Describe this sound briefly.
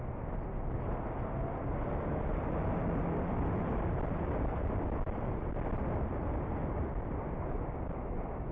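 Motorcycle riding downhill, its engine running low under a loud, steady rush of wind buffeting the action camera's microphone.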